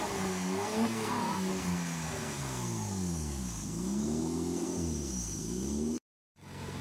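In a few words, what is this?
car engine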